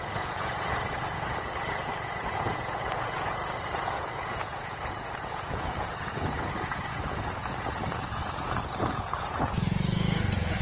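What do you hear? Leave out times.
Motorcycle engine running steadily while riding, with road and wind noise.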